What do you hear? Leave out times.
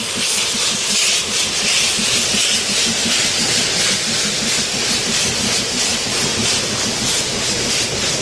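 Harz narrow-gauge steam locomotive working hard as it approaches and passes.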